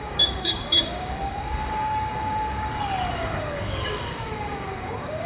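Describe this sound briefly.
A siren wailing over traffic noise.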